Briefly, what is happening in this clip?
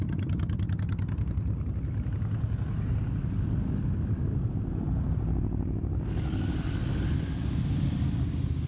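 A procession of motorcycles riding slowly past close by, their engines running.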